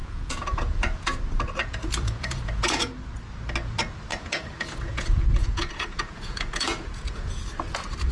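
Irregular metallic clicks and taps as a heat shield is slackened with a hand tool and worked loose on a stainless motorcycle silencer, with sharper knocks about two and a half seconds in and again about six and a half seconds in.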